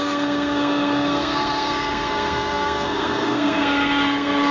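Table-mounted router running at speed with a quarter-inch spiral flush-trim bit, a steady whine with a held tone, as a piece of ABS plastic is fed past the bit to trim it flush to a template.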